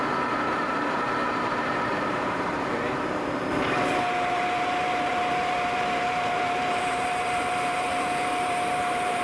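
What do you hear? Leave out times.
Peddinghaus TDK 1000/3G three-spindle beam drill line running under power: a steady machine whine made of several held tones.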